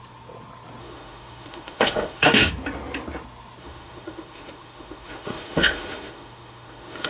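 Small-parts handling on a wooden workbench: a handful of light clicks and taps from a small screwdriver, a brass splice connector and 8-gauge wire, a couple of seconds apart, over a faint steady hum.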